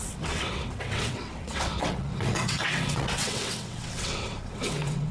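A small football being kicked and knocked about on concrete, with footsteps and scuffing shoes. A run of sharp knocks comes a little past the middle, over a steady low hum.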